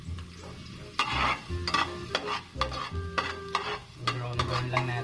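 Minced garlic sizzling in hot oil in a metal pot while a ladle stirs and scrapes it against the pot. The scraping strokes come thick and fast from about a second in.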